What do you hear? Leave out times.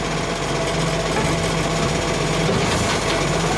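Iveco side-loader garbage truck at work: its diesel engine runs steadily while the hydraulic side arm lifts and tips a wheelie bin.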